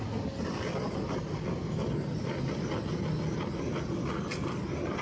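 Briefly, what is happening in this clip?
Aerosol spray paint can hissing in several sprays with short breaks.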